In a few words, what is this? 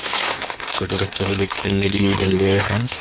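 snack packet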